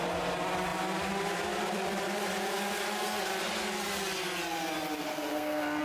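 Racing vỏ lãi boats' engines running hard at speed, a steady high-revving drone whose pitch slides down and up about two and a half to four and a half seconds in as a boat passes.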